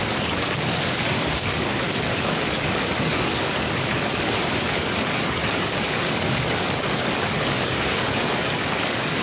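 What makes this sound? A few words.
rain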